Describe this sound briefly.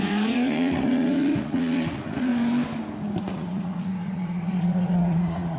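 Audi quattro rally car's turbocharged five-cylinder engine accelerating hard, climbing in pitch through several quick gear changes.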